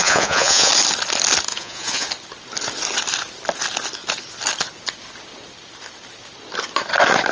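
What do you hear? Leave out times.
Plastic wrapping of a trading-card pack being torn open and crumpled by hand. It comes in two bouts of crinkling.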